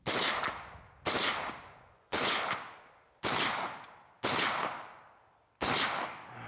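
CMMG Mk-W Anvil AR-15 in .458 SOCOM firing six semi-automatic shots, about one a second. Each shot is a sharp report followed by a long fading echo.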